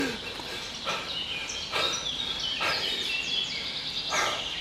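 Songbirds singing in woodland: many short, quick whistled phrases overlapping, with several brief rushes of noise about a second apart.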